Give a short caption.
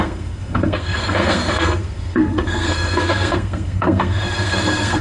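Brake shoes of a 1964 Ford 4000 tractor lightly dragging inside the rear drum as the drum is turned by hand: a scratchy rubbing in repeated swishes, catching and releasing, with a few sharp clicks. This slight, even drag is the sound of a correctly adjusted drum brake.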